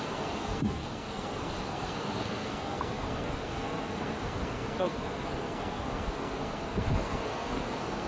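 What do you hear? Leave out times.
Wind buffeting the microphone over the steady rush of flowing stream water.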